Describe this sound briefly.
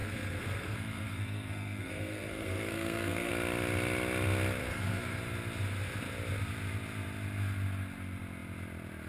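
Pit bike engine under way, revving up in each gear with its pitch climbing and dropping sharply at the gear changes.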